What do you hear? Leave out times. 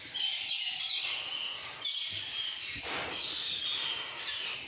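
A brood of nestling Alexandrine and Indian ringneck parakeet chicks squawking together, many high, raspy calls overlapping in repeated bursts.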